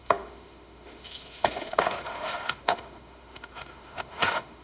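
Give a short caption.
A handful of faint clicks and light metallic clinks of small hard objects being handled, as a PGP key is fetched and plugged into a laptop.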